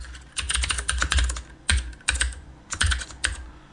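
Computer keyboard being typed in several quick bursts of keystrokes with short pauses between them.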